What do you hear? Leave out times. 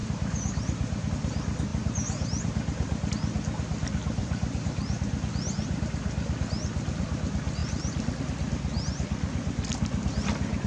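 A small engine runs steadily throughout, a low drone with a fast, even throb.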